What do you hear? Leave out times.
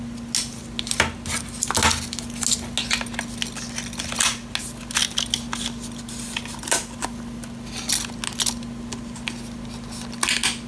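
Irregular clicks, taps and short scrapes of fingers and plastic and metal parts on a Minolta 7000 AF 35mm SLR's open film compartment as a film cartridge is loaded.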